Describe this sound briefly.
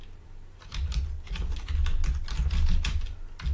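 Typing on a computer keyboard: runs of quick keystrokes broken by short pauses.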